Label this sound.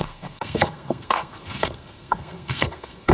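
cleaver chopping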